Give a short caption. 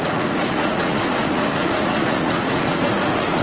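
Web printing press line with its Tamarack splicer running: a loud, steady machine noise with a low hum.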